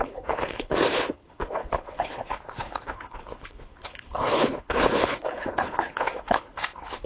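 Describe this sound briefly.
Close-miked eating: slurping and chewing spicy instant noodles.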